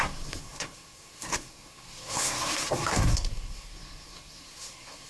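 Camping gear being set down and shifted on a pickup's tailgate: a knock at the start, some rustling and handling, then a heavier thump about three seconds in as a loaded pack lands.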